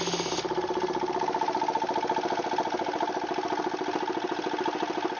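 Oilless piston pump of an air compressor running, belt-driven by an old electric motor, with a fast, even pulsing over a steady hum. It is pumping up the tank, with the pressure rising only slowly toward its 150 psi cut-off.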